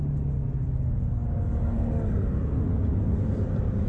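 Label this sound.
machine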